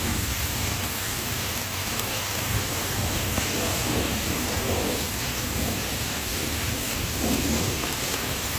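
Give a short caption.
Thunderstorm: steady rain with several long rolls of thunder.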